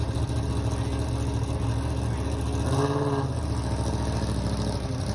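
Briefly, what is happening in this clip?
Sports prototype race car's engine running at low speed, loud and steady.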